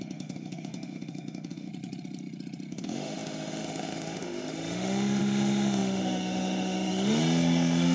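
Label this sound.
model aircraft engine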